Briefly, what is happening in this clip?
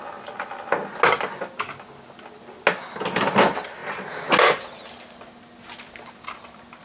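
Whirlpool dishwasher running its wash cycle.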